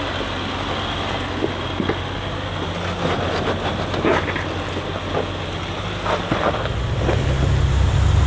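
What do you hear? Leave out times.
A Jeep driving off-road: engine and drivetrain rumble with tyre noise.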